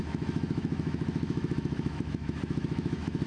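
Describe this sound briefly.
125cc race bike engine running in fourth gear on a rear-wheel inertia dyno, with the rear wheel turning.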